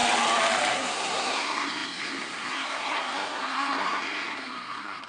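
N gauge model tank locomotive running on the track: the whir of its small electric motor and the rattle of its wheels on the rails, fading away over the last second or so.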